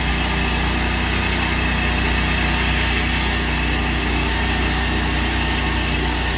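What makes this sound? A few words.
sawmill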